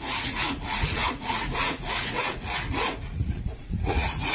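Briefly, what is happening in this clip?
A handsaw cutting through wood in quick, even back-and-forth strokes.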